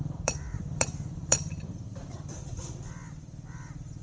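Hammer tapping on an iron bull shoe being nailed to a cloven hoof: four sharp metallic strikes about half a second apart, stopping after about a second and a half. Crows caw several times near the end.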